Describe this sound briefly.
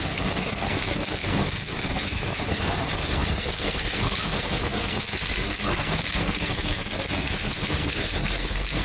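Electric arc welding: the arc crackles and sizzles steadily, with a low hum underneath.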